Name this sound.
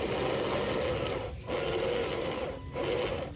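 RC truck motor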